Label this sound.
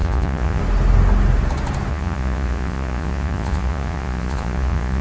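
computer mouse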